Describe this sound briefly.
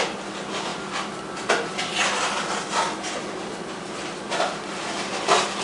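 A few irregular soft knocks and clicks.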